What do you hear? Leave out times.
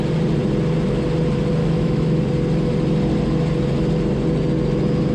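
Robinson R44 helicopter in flight: a steady, loud drone of its six-cylinder Lycoming piston engine and rotors, with a faint high whine that wavers slightly.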